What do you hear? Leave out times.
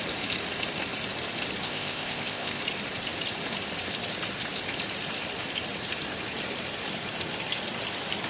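Heavy downpour of rain on flat roofs: a steady, dense hiss with many individual drop clicks and splashes, even in level throughout.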